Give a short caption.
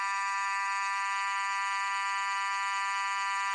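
Federal Signal Vibratone 450D fire alarm horn with the Series D1 mechanism, sounding continuously: a loud, steady buzzing horn tone, made by a circuit board pulsing the electromagnet that vibrates the diaphragm.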